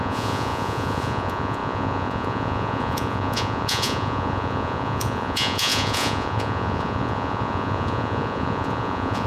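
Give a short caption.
Steady rushing noise of a glassworks glory hole furnace's gas burner and blower.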